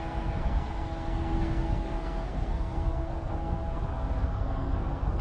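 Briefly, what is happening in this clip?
Motorboat engine running with a steady hum, over wind on the microphone.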